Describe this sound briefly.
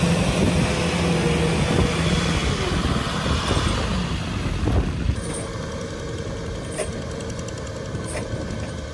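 Kubota M6040SU tractor diesel engines running steadily under load as the tractors work through mud.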